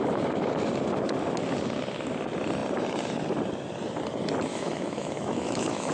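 The 85cc gas engine and propeller of a large Hangar 9 Sukhoi RC aerobatic plane running in flight, dipping a little and then growing louder near the end as the plane closes in. Wind buffets the microphone.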